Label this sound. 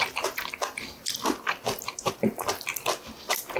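eating soup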